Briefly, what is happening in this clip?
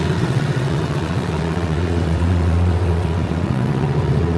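JR West 87 series Twilight Express Mizukaze's diesel generator engines idling as the train stands at the platform: a loud, steady low hum with a few higher tones over it.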